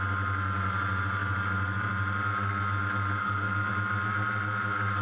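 DJI Phantom quadcopter's motors and propellers whining steadily at hover, close to the onboard camera's microphone.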